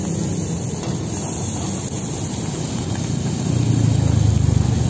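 Handheld butane blowtorch flame hissing steadily over squid and octopus sizzling on a flat-top griddle, with a low rumble swelling about four seconds in.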